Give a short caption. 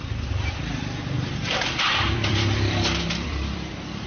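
A pressurised spray hissing loudly and steadily at the open clutch of a motorcycle engine.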